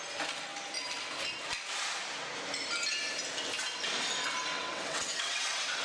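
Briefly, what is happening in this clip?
Ceramic floor tiles cracking and clinking continuously as a ROLL-STRIPPER floor stripper's blade prises them off the floor. Broken shards clatter against one another.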